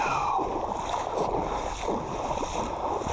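Water sloshing and splashing at the river's edge, with scattered light knocks and clicks, as a hooked salmon is brought in close to the bank.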